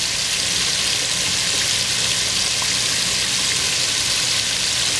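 Flour-coated baby back ribs deep-frying in hot oil, a steady dense sizzle and crackle of vigorously bubbling oil.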